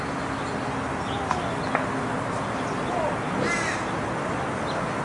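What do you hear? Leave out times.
Bald eagle giving a few short, high-pitched chittering calls.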